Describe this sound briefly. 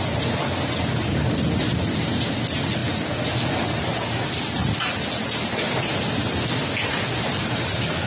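Heavy rain pouring steadily, with a few sharp ticks of drops striking hard surfaces.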